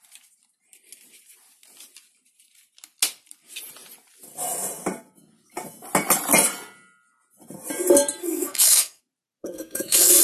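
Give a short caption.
Cordless drill running in several short bursts, the last and longest while drilling through the bottom of an enamelled steel pot to open the hole for a rivet. A few small clicks of handling come first.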